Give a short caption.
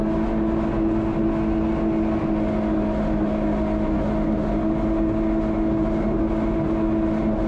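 Jet ski engine running steadily under way.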